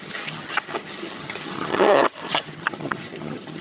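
Camera microphone handling noise as the camera is turned round: a few light knocks and one loud rubbing scrape about two seconds in.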